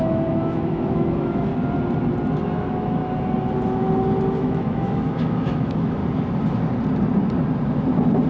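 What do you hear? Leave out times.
Toshiba GTO-VVVF inverter of a JR Kyushu 813 series electric train whining in several tones that slowly rise together as the train accelerates.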